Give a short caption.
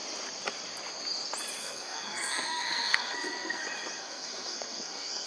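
Steady high-pitched drone of a forest insect chorus, with a few short chirps and scattered faint ticks and rustles over it.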